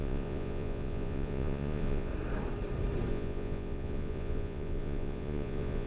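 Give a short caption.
Steady engine drone with road and wind noise from a vehicle cruising at an even speed, the pitch holding level throughout.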